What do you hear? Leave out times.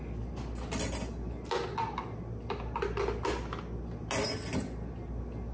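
Scattered clicks and light knocks of an electric hand mixer being handled while its wire beaters are pushed into place; the motor is not running.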